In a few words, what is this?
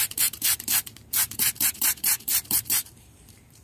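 spray bottle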